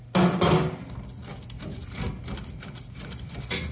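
Two sharp clatters about half a second in, then quieter clicks and handling noises, as an adjustable wrench works the gas line fitting and flexible connector off an old gas furnace.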